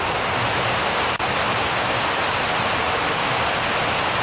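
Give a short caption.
A steady, even hiss of noise with no breaks or separate sounds in it.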